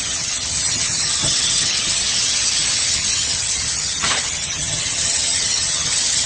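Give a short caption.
An airless paint spray gun spraying, fed by a Graco Ultra Max II 490 PC Pro electric sprayer through a 310 fine-finish tip at 75% pressure: a steady high hiss of paint being atomised.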